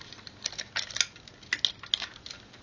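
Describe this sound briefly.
Quick, irregular clicks and rattles of a Binaltech Tracks metal-and-plastic transforming robot toy being handled, its leg parts being moved.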